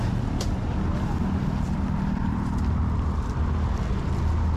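Motor vehicle engine running nearby, a steady low hum with road noise.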